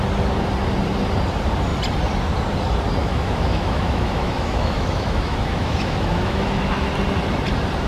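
A steady low outdoor rumble, with a few faint, brief high calls from sand martins flying over their colony wall.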